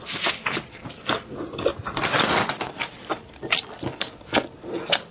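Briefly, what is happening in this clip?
Close-miked wet chewing and mouth smacks while eating braised meat, with squelching from the sauce-soaked meat in a plastic-gloved hand; a string of short, irregular clicks and smacks.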